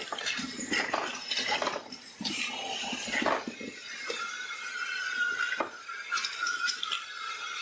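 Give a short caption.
Vacuum cleaner sucking up small batteries through its metal wand: the batteries clink and rattle as they are pulled up the tube.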